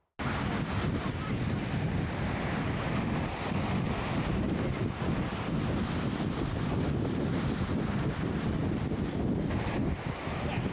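Strong wind buffeting the microphone over the wash of breaking surf, starting abruptly about half a second in after near silence and running on steadily and loud.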